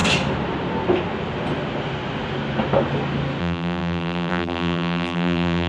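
A metal shovel scraping and pushing wet mud across a concrete floor, with a few short scrapes and knocks over a steady low rumbling hum.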